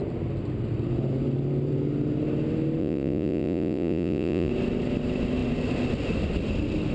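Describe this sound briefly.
2007 Shelby GT500's supercharged 5.4-litre V8 accelerating.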